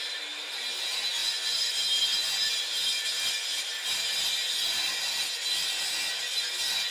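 A power tool running as it cuts wood, a steady high whine over the noise of the cut, fading out near the end.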